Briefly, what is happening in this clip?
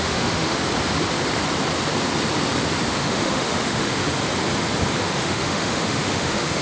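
Steady rushing of a small waterfall and stream pouring over rocks into a pool.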